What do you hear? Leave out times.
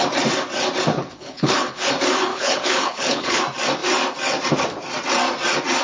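Freshly sharpened and set pruning saw cutting through a piece of hard mulberry wood in a test cut, with steady back-and-forth strokes that cut on the pull stroke.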